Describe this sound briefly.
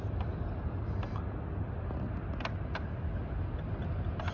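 Clear plastic bento container and its paper band handled and opened.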